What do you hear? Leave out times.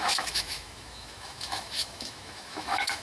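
A plastic dustpan and hand brush being nosed, knocked and dragged over stone paving by a dog: irregular faint clicks, rattles and scrapes.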